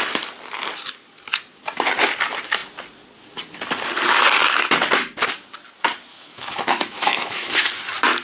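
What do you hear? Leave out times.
Plastic food packaging crinkling and rustling as it is handled and opened, with scattered light clicks and knocks.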